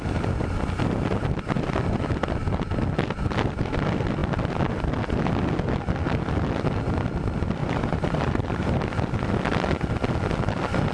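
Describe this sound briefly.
Steady wind noise buffeting the microphone of a camera on a Honda CB1000R at highway speed, over a low, even rumble from the motorcycle and the road.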